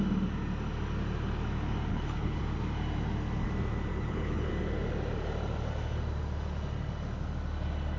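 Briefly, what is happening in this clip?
42 hp LS compact tractor's diesel engine running steadily.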